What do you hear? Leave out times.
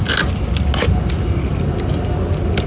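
Dry, dead succulent leaves crackling as they are stripped off the plant by hand.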